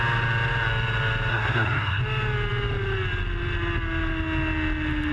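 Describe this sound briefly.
Racing superbike engine at high revs, heard onboard.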